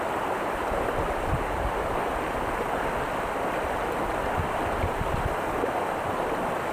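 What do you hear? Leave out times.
Steady rushing of river water flowing, with faint low wind rumbles on the microphone now and then.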